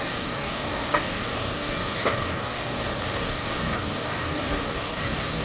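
Small tourist train running along its track: a steady rumble and rattle of the moving carriage, with sharp clacks from the wheels over the rails about half a second in and again a second later, and fainter ones after.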